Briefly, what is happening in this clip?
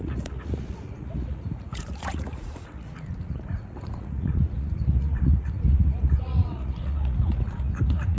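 Low, gusting rumble of wind buffeting the microphone over open water.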